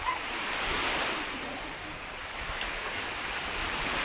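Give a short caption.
Small waves washing in over a shallow reef beach, a steady surf wash that swells and eases.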